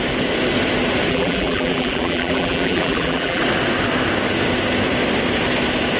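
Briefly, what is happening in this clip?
Street traffic ambience with a few sharp clicks.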